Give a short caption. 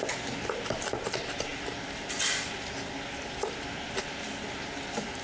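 Knife knocking and scraping on a plastic cutting board as a crispy deep-fried duck is cut and pulled apart.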